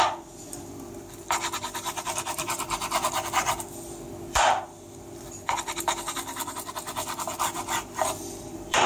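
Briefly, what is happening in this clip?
Kitchen knife slicing raw chicken breast on a wooden cutting board.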